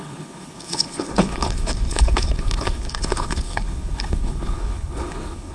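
Close handling noise as a caught redfish is held and moved: a run of small clicks, taps and rubs over a low rumble. It starts about a second in and thins out near the end.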